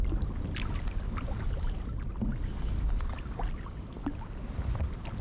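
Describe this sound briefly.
Kayak paddle strokes dipping and splashing in water, with scattered drips and small irregular clicks over a low rumble.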